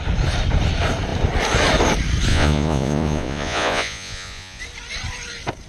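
Heavy wind rumble on the microphone over an ARRMA Kraton RC truck running on loose dirt, its electric motor and tyres surging several times, with a faint sliding motor pitch late on and two sharp knocks near the end.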